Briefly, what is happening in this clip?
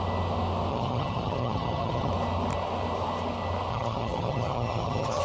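Metra bilevel commuter train at a station platform, running with a steady low hum as it stands.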